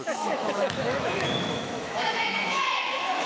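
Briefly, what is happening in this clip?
Basketball game sounds in a gym: the ball bouncing on the hardwood court, sneakers squeaking, and spectators' and players' voices and shouts, all echoing in the large hall.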